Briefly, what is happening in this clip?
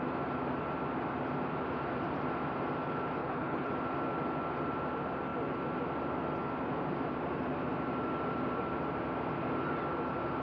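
A jet engine running steadily: an even rushing noise with a constant high whine.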